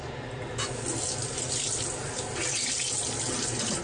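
Water running from a bathroom tap into a sink, an uneven hiss, over a steady low hum.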